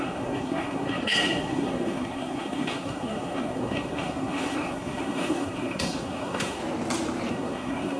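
Metal spoon clinking and scraping against a plastic takeaway container as minced filling is scooped onto a lettuce leaf. One louder clink comes a little under one and a half seconds in and a few lighter taps come near the end, over a steady low hum.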